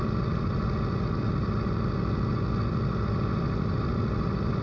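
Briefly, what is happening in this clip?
Aprilia sport bike engine, heard onboard, idling steadily.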